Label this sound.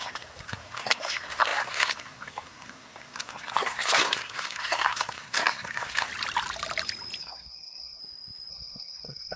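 water splashing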